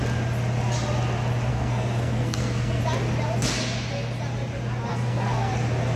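Inline hockey play on a plastic-tile rink: sticks clacking on the puck, with one sharp, louder crack of stick or puck a little past halfway. A steady low hum runs underneath.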